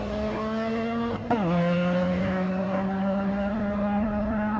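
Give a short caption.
Car engines at full throttle in a street race, revving up through several gear changes.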